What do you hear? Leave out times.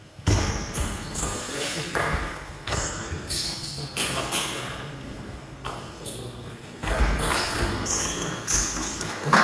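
Table tennis balls clicking sharply as they are hit and bounce, with voices in a large hall.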